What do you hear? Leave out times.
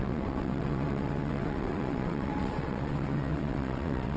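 Steady loud din of idling buses and traffic noise.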